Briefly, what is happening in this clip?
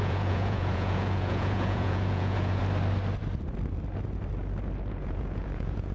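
Vintage AMC box fan running: a steady low motor hum under a loud rush of moving air.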